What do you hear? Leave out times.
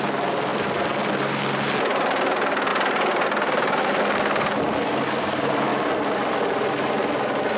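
Helicopter hovering close overhead with a slung load.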